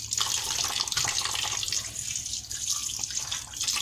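A thin stream of running water splashing into a steel bowl of raw chicken pieces as they are rinsed by hand; a steady splashing hiss.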